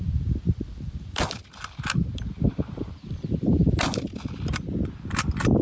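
Several .38 Special shots from an Uberti 1873 Winchester lever-action short rifle, fired a couple of seconds apart, the loudest about one and a half and four seconds in, over a steady low rumble.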